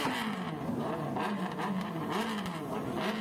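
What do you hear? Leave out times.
Engine held at high revs with a steady scream.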